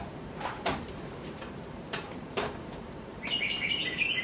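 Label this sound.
bird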